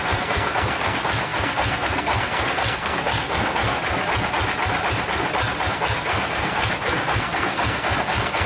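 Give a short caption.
Sawmill band saw and the engine driving it running steadily: a fast, even engine beat under a continuous hiss, as a large log is fed through on the saw carriage.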